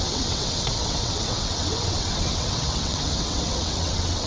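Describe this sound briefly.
Cicadas singing together in a continuous high-pitched buzz that does not let up.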